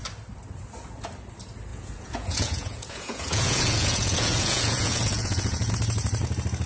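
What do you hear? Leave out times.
A few clicks as a key is worked into a motorcycle's ignition.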